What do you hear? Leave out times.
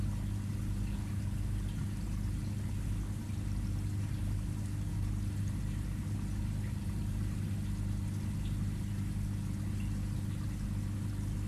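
Aquarium filter pump running: a steady low hum over a light hiss of moving water.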